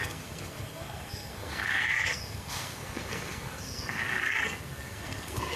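Domestic cat meowing twice, short calls about two and a half seconds apart, the first the louder.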